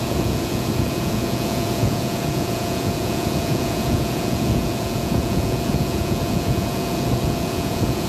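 Steady industrial machinery noise: a loud, even rush with a constant hum underneath.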